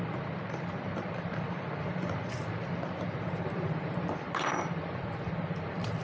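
A single sharp metallic clink, with a brief ring, as a small metal object strikes the work surface about two-thirds of the way in, among faint ticks of small metal battery parts being handled.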